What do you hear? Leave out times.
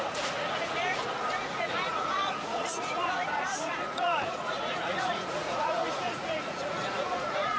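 Many voices shouting and calling over one another, indistinct, with a thin steady high tone underneath.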